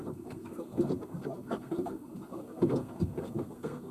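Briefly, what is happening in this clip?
A steady, muffled low rumble of a small boat at sea.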